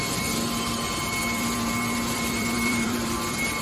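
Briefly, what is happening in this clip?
Horizontal hydraulic scrap metal baler running, its hydraulic pump working under changing load as the press pushes out a compacted bale of metal scrap.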